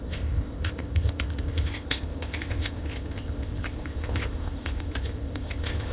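Close-miked chewing of cinnamon bread: a run of small, irregular mouth clicks over a faint steady low hum.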